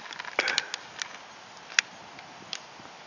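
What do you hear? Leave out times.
A man laughing briefly.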